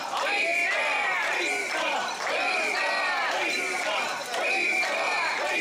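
Crowd of mikoshi bearers chanting the traditional 'wasshoi, wasshoi' in unison as they carry a portable Shinto shrine, many voices shouting in a steady repeating rhythm.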